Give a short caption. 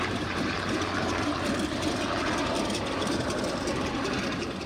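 Republic P-47 Thunderbolt's Pratt & Whitney R-2800 radial engine running as the fighter taxis close past.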